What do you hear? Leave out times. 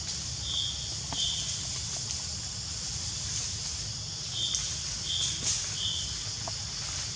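Forest ambience: a steady high hiss and a low rumble.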